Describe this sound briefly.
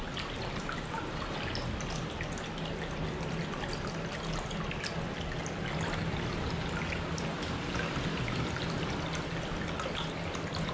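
Hot-spring water pouring from a spout into a brimming open-air bath: a steady splashing stream close by, with small drips and plops on the water surface.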